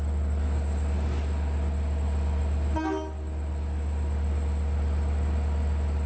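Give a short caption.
EMD DM30AC dual-mode locomotive standing at the platform with its diesel engine idling.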